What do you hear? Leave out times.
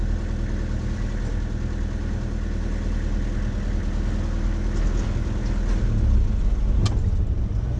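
Old diesel bee truck's engine running steadily, heard from inside the cab as the truck moves slowly.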